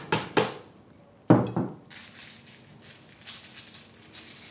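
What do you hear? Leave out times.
A hammer tapping push pins into a picture frame.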